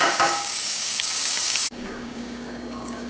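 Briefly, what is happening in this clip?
Vegetables sizzling in a hot oiled pan, with the clicks of stirring.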